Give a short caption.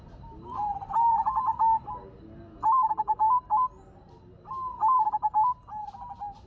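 Zebra dove (perkutut) cooing repeatedly.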